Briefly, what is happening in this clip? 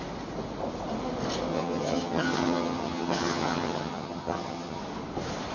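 A train running on the rails: a steady rumble of wheels on track, with repeated clicks and knocks as the wheels cross rail joints and a few brief wheel squeals.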